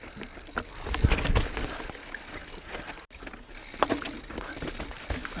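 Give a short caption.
Mountain bike rattling and knocking over rocky dirt singletrack, with tyre noise and wind rushing over the rider-mounted microphone.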